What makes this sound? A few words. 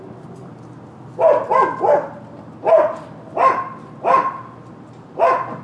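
dog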